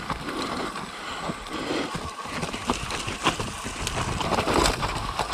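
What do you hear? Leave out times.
Mountain bike riding down a rough trail: a steady rumble of tyres over dirt and rock, with wind on the microphone and frequent clicks and clatters from the bike.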